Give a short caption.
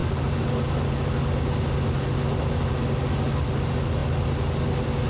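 Robinson R44 helicopter in flight, heard from inside the cabin: a loud, steady drone of the piston engine and rotors. The drone shifts slightly in pitch a few times.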